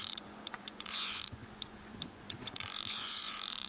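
A spinning reel's drag clicking as a hooked fish pulls line off the spool: short runs of rapid, buzzing clicks with single clicks between them.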